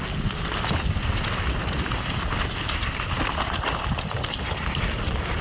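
Wind rushing over the microphone of a mountain bike racing downhill on a dirt trail, with the tyres rolling over the ground and many scattered clicks and rattles from the bike over the rough track.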